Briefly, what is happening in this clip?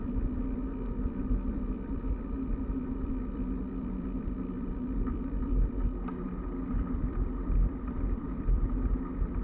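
Wind rushing over the microphone and bicycle tyres on asphalt during a fast downhill ride: a gusty, steady rumble with a constant hum.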